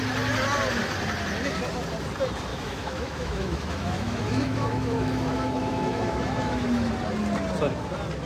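A vehicle engine idling steadily under the overlapping chatter of a crowd of people.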